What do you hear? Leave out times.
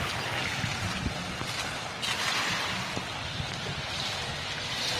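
Steady wash of wind and gentle surf at a beach shoreline, with wind rumbling on the microphone.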